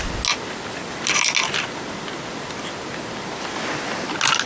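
Small plastic clicks and crackles from a Bachmann HO scale crane car as its crank knob is turned and the model is handled. Two clicks at the start, a cluster about one and a half seconds in, and another near the end.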